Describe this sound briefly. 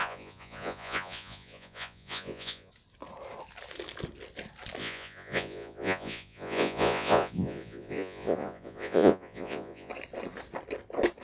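Close-miked eating sounds: wet chewing and slurping of thick cream pasta, with bites of pizza. A dense run of sharp wet clicks and smacks.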